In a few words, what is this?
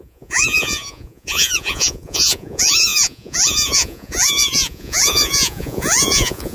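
animal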